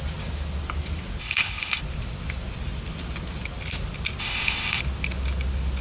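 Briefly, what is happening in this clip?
Small, sharp clicks and taps of the Detailer trimmer's steel blade and plastic blade holder being handled and fitted onto its housing.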